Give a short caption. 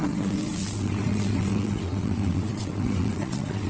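XCMG hydraulic excavator's diesel engine running steadily under working load as the machine swings its boom and bucket.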